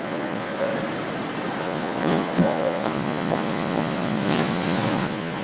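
Knocks and thumps of a wooden cart panel and cardboard boxes being lifted, carried and set down, the loudest a little over one and a half seconds in, over a steady hum of street traffic. At the very end there is a short rasp as a knife slits the packing tape on a cardboard box.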